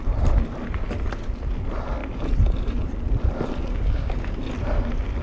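Specialized StumpJumper mountain bike ridden along a dirt trail: wind rumbling on the microphone, with tyre noise and a steady scatter of clicks and rattles from the bike over rough ground.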